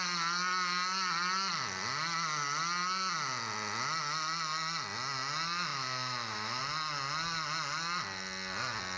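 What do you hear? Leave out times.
Chainsaw cutting through a large tree trunk in a felling cut behind the notch. The engine's pitch rises and falls over and over as the chain bites into the wood and frees up again.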